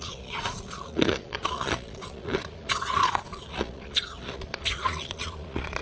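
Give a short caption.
Close-miked biting and chewing of soft, snowy freezer frost.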